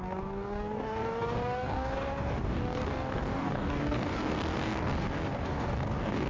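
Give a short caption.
Kawasaki ZX-10R inline-four engine heard from on board.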